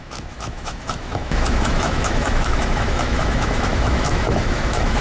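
French chef's knife rapidly mincing garlic cloves on a wooden cutting board: quick, repeated taps of the blade against the board, growing louder about one and a half seconds in.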